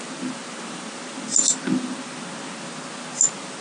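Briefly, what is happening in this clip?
Computer mouse button clicking.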